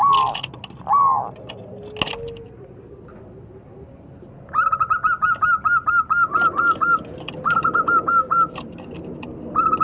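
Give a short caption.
Zebra dove (perkutut) cooing: quick runs of soft notes.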